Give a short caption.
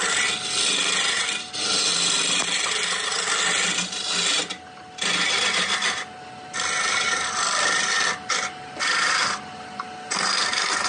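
Hollowing tool cutting inside a spinning oak burl on a wood lathe: a scraping, shaving noise that comes and goes with short pauses as the tool is pushed into the wood and eased off.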